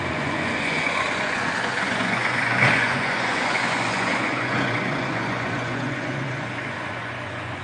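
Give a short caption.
Light city street traffic: a few cars driving past and moving through an intersection.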